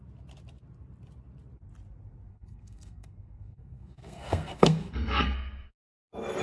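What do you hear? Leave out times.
Food-preparation sounds: a knife and spoon clinking and scraping against a bowl, a jar and a board, in many short sharp bursts with quieter gaps between.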